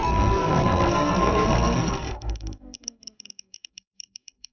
Sound effects > Other mechanisms, engines, machines
A large beam in a laboratory that extracts or scans the DNA of it's target.